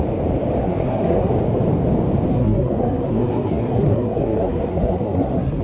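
Loud, steady wind buffeting the microphone over surf washing in along the beach.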